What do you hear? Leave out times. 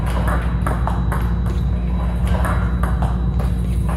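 Table tennis balls clicking repeatedly: a Power Pong robot feeds short backspin serves that bounce on the table and are returned off a paddle, one exchange after another. A steady low hum runs underneath.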